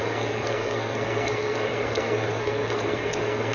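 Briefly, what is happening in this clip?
Terrier puppies lapping and smacking at soft, wet puppy mush in a steel bowl: a steady run of small wet clicks and slurps over a low background hum.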